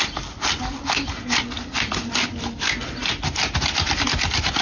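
Rubber-gloved fingers jabbing holes into a bowl of moist bulgur dough for çiğ köfte. It is a string of short jabs, about two a second, that quickens to five or six a second about three seconds in.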